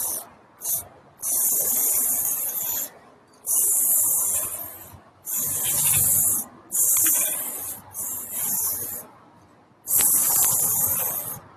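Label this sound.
spray paint can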